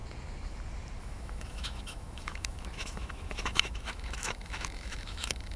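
Scraping and crackling handling noise picked up by the 808 key-fob camera on a foam RC plane as it is moved about in the grass. The irregular clicks and scrapes start about one and a half seconds in, over a steady low wind rumble.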